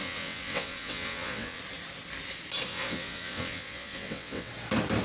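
Onion, tomato, meat and spices sizzling as they fry in oil in a stainless-steel pressure-cooker pot while being stirred, a steady high hiss. About halfway there is one sharp knock, and near the end a quick run of knocks.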